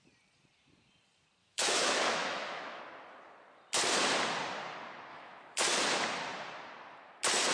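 Four single shots from a PSA 7.5-inch AR-15 pistol, spaced about two seconds apart, each followed by a long echo that fades away. A light click follows near the end.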